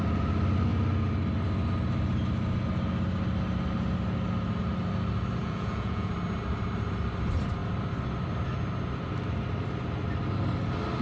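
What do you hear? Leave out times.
The six-cylinder OM936h diesel engine of a Mercedes-Benz O530 Citaro C2 G articulated bus.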